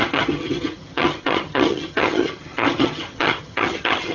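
Chalk writing on a chalkboard: a quick, irregular string of short, sharp taps and scrapes, about three a second.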